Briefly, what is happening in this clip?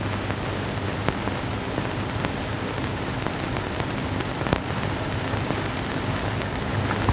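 Steady hiss and crackle of an old optical film soundtrack, with scattered clicks and pops.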